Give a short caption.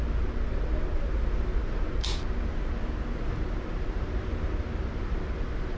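Plier-style dog nail clippers snipping the tips off a Shih Tzu's nails.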